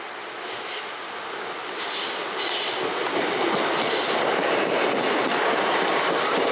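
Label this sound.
train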